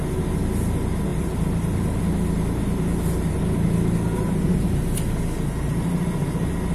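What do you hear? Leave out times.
Mercedes-Benz OM 457 LA inline-six diesel engine of a bus running under way: a steady low drone that grows louder.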